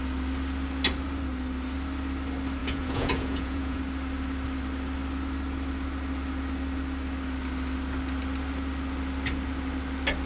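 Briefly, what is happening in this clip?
Heavy diesel engine idling steadily.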